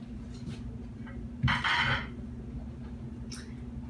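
A plate and small glass bowl set down on a table, a brief clatter of dishes about halfway through in two quick knocks close together, over a faint steady hum.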